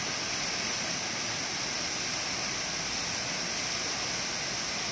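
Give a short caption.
Small waterfall cascading down rock ledges, a steady rush and splash of falling water.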